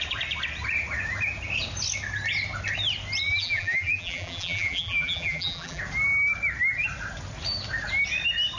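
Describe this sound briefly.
White-rumped shama (murai batu) singing loudly.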